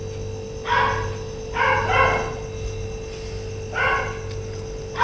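A dog barking about five times, in short calls spaced irregularly, some in quick pairs, over a steady low hum.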